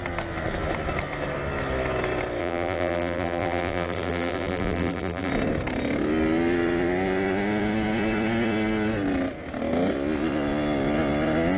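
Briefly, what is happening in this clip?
Dirt bike engine being ridden hard, its pitch climbing and falling again and again as it revs through the gears.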